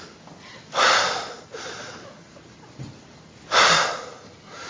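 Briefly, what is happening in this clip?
A person's loud, breathy gasps.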